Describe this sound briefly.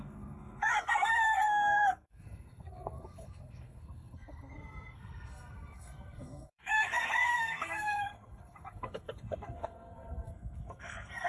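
Gamefowl roosters crowing, about five loud crows spread through the stretch, with quieter chicken calls in between.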